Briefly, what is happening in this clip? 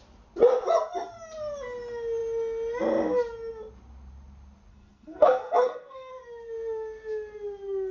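A dog howling over and over at being left alone.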